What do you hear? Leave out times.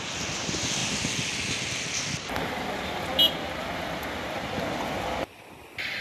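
Outdoor ambience of a wet town street: traffic with passing vehicles and a murmur of voices.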